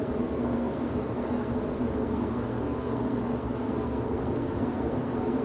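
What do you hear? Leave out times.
Steady low hum of a bathroom ceiling exhaust fan.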